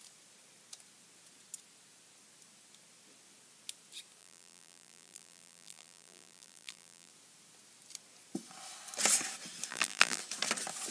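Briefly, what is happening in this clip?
Sheets of paper being handled and creased close to the microphone: a few faint ticks.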